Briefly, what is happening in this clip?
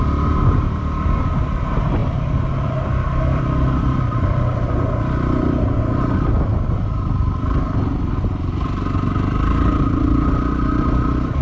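Yamaha WR250R's 250 cc single-cylinder four-stroke engine running as the dual-sport bike is ridden along a sandy dirt trail, its pitch rising and falling a little with the throttle.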